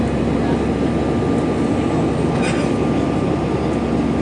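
Steady drone of an Airbus A320-family airliner's jet engines and rushing air, heard inside the cabin during the climb after takeoff, with a steady hum running through it. A short hiss a little past halfway.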